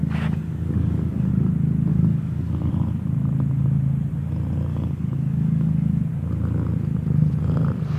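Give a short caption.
White mother cat purring steadily up close, her newborn kitten beside her.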